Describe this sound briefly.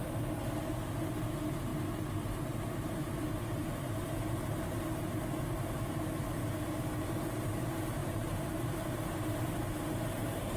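Steady rush of airflow over a glider's canopy, heard from inside the cockpit.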